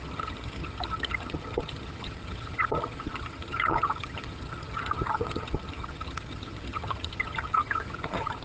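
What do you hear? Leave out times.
Water-muffled sound picked up by a GoPro in a waterproof housing in the sea: a low hiss with scattered irregular clicks, knocks and short splashy bursts.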